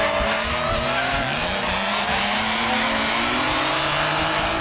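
Two BMW E36 drift cars sliding in tandem: engines revving up and down, with tyres squealing and skidding. A steady wavering whine from the FPV drone's motors runs over them.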